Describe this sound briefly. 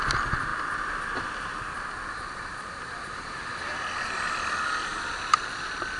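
Steady road and wind noise from riding along a city street.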